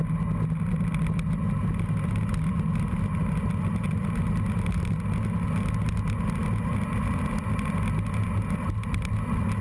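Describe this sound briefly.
Steady low rumble of wind buffeting a bicycle-mounted camera's microphone, mixed with tyre and road noise from road bikes rolling along in a race bunch.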